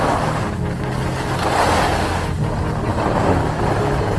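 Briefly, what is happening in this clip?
Skis hissing and scraping over groomed snow on a downhill run.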